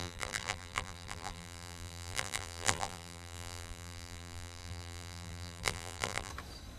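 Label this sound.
computer clicks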